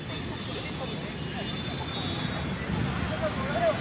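Steady outdoor street noise: vehicle traffic, with faint scattered voices from a gathered group.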